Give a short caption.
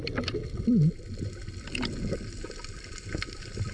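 Water sloshing and gurgling close to the microphone, with many scattered knocks and clicks.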